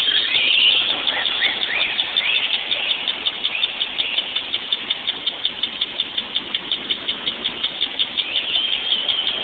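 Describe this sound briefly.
Traxxas Slash VXL RC truck's brushless electric motor whining and rising in pitch as it accelerates down the street.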